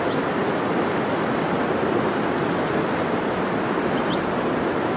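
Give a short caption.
A river flowing: a steady, unbroken rush of water.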